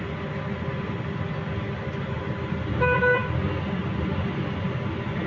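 A vehicle horn toots twice in quick succession about three seconds in, over steady traffic noise.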